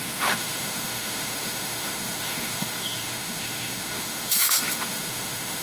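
Garden hose spray nozzle hissing steadily as a jet of water sprays across the lawn. There is a short, loud burst of spray noise about four and a half seconds in and a fainter one near the start.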